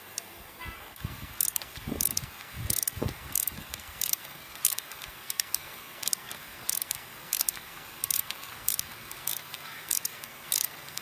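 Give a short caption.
Small hand tool knocking and scraping against a Ryobi trimmer engine's recoil starter housing as its screws are worked loose.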